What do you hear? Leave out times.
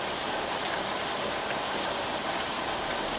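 Steady rain falling as an even hiss, with a few single louder drop hits now and then.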